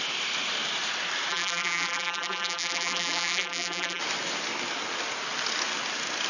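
Märklin HO-scale model train with silver Silberling coaches rolling past close by: a steady rushing of the wheels on the track along with the running locomotive motor.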